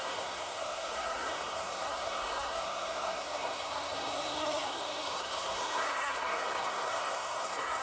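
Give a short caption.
Router fitted with a dovetail bit running steadily while cutting dovetails in a pine board against a dovetail jig's template: an even motor whine mixed with the noise of the cut.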